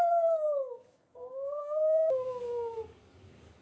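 Conch shell (shankha) blown in two long notes. The first holds a steady pitch and sags away about a second in. The second starts a moment later, drops in pitch partway through and fades out.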